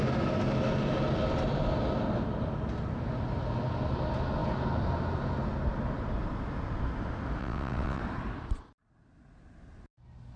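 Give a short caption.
Diesel engine of a Mack Anthem semi tractor pulling Super B fuel tankers, running under power as the rig drives off.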